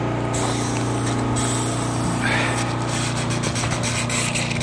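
Water pump running steadily with a constant hum as it fills the cabin's water tank, with water flowing.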